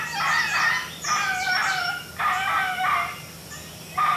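A series of short, pitched animal calls, each under a second long, repeated about once a second with a few gaps.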